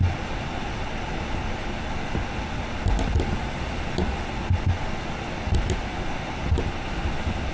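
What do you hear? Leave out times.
Computer keyboard key presses and mouse clicks: about ten single, irregularly spaced clicks over a faint steady hiss.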